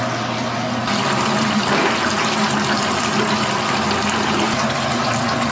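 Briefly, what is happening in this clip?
Oil sizzling and bubbling steadily in a deep fryer, over a constant hum, with a few sharp utensil clicks.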